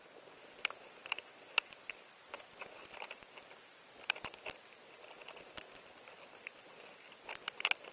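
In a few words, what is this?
reeds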